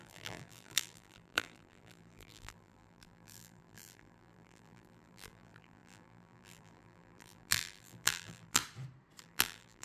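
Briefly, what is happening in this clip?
Plastic screen bezel of a laptop display lid being pressed on by hand.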